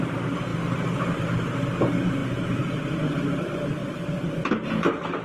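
Sany crawler excavator's diesel engine and hydraulics running steadily as the boom swings and lifts. A few sharp knocks come a little after four seconds in.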